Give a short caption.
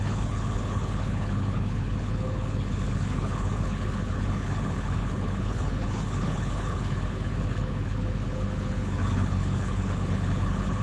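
Caterpillar 330 hydraulic excavator's diesel engine running steadily during its warm-up, with a steady high whine over the engine hum as the boom and arm are cycled.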